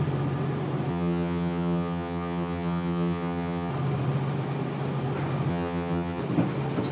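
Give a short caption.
Moving passenger train heard from inside the carriage.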